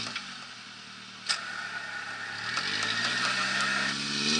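Modified Suzuki Sidekick off-road truck's engine, running low at first, then revving up from a little past halfway and holding at higher revs as the truck works along the ditch. A single sharp click comes about a third of the way in.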